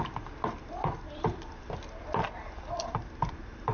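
A spoon tapping and scraping against the side of a bowl while stirring a thick melted chocolate and peanut butter mixture, about two to three taps a second, with one louder knock about halfway through.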